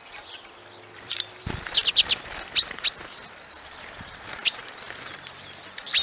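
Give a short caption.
Small finches and tits at a tube seed feeder: wings fluttering as they come and go.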